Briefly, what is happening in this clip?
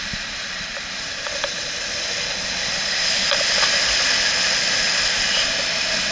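Steady rush of airflow over a paraglider's riser-mounted camera in flight, with a few light clicks.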